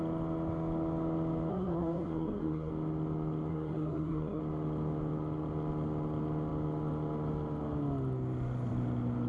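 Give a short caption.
Outboard motor on a jon boat running under way at a steady speed, its pitch dropping in steps as it is throttled back.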